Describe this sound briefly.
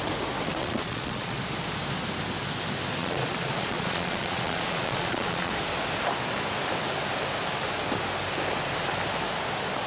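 Steady rush of falling water, with a few light clicks scattered through it.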